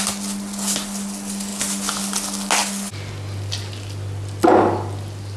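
A plastic bag crinkling and rustling as it is pulled off a lump of partly frozen beef mince, with a few sharp clicks, over a low steady hum. Then softer sounds of hands squeezing the mince, with one louder short sound about four and a half seconds in.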